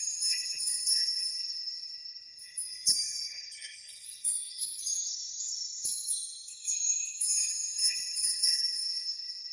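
High chimes ringing: clusters of overlapping struck notes that ring on and die away, with fresh clusters about two and a half and six and a half seconds in, and the sound fading near the end.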